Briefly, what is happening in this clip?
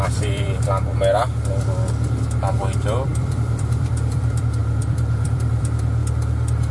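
Suzuki Escudo's engine, running on a 7Fire aftermarket CDI in stroker mode, heard from inside the cabin as a steady low drone.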